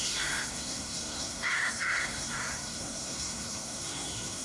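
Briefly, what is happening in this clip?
Wild birds calling.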